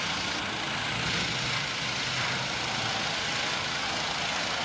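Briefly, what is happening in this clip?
Gas-powered pressure washer's small engine running steadily, with the spray of high-pressure water wands hitting a mud-caked truck.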